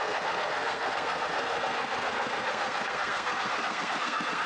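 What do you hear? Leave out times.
Diesel engine of a Komatsu PC50-2 mini excavator running steadily after being started.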